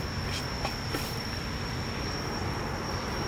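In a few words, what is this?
insect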